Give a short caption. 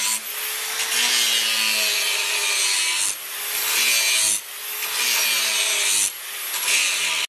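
Angle grinder sharpening the edge of a long steel knife blade: a steady abrasive rasp with the motor's whine sagging and recovering as the disc is pressed on and lifted in repeated passes.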